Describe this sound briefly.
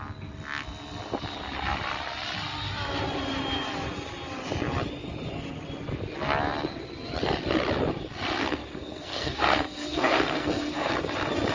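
Radio-controlled 3D aerobatic helicopter flying a freestyle routine: its rotor and motor whine keeps sweeping up and down in pitch as it flips and tumbles.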